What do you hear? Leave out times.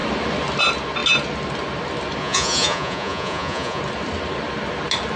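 Utensils clinking and scraping against a stainless steel pan as fried maling (luncheon meat) strips are lifted out into a bowl: a handful of separate clinks, a few of them ringing.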